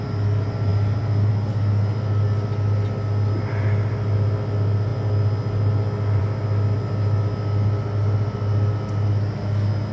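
Steady low hum of a store's refrigerated display coolers, pulsing slowly and evenly, with faint higher steady tones above it.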